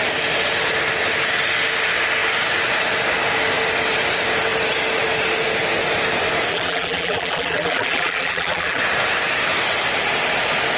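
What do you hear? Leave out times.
Jet airliner engines running at a steady level: a loud, even rush of noise with a steady humming tone through it.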